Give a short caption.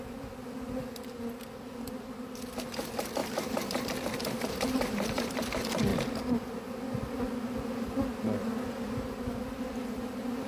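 A swarm of honeybees buzzing steadily in a close, even hum around and on a nucleus hive box.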